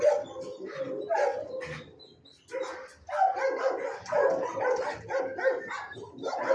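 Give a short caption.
Many shelter dogs in neighbouring kennels barking at once, overlapping.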